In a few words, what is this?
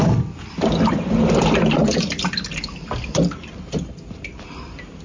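water splashing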